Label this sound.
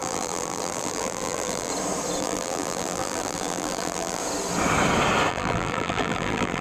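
steam locomotive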